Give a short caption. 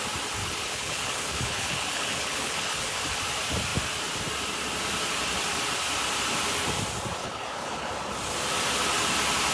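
Mark VII Merchandiser in-bay automatic car wash spraying water onto a car: a steady, loud hiss of spray over the machine's low running hum.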